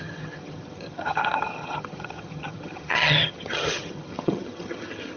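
A tabby cat hissing or spitting: one sharp, loud hiss about halfway through and a second, weaker one right after, preceded a second or so earlier by a brief pitched cry. A small click follows.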